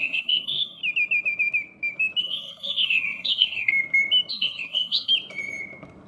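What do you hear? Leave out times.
Karl Griesbaum double singing bird cage automaton singing: its bellows-blown whistle plays fast warbling trills and runs of quick rising and falling swoops, the phrases repeating with short breaks, over a faint low whir from the mechanism. It sings in full voice, hitting all its oscillating notes, which shows the mechanism and bellows working as they should.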